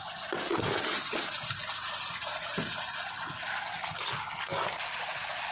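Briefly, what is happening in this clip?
Beef stew sizzling in a wok while a metal spoon stirs it, clinking and scraping against the pan.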